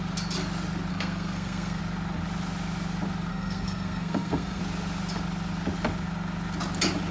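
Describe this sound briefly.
Forklift engine idling with a steady low hum, with a few short sharp knocks now and then.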